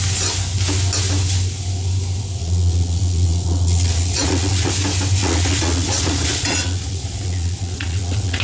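Shredded vegetables (cabbage, carrot, capsicum, onion) sizzling in a metal kadhai while a metal spatula stirs and scrapes the pan in two spells, the second stopping about six seconds in. The sizzle carries on after, with a few light crackles near the end.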